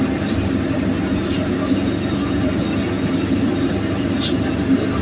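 Steady low roar of a restaurant wok range, with a few faint clinks of a metal ladle against the wok.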